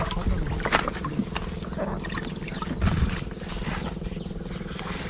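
A small engine running steadily at a constant speed, with a few short knocks over it.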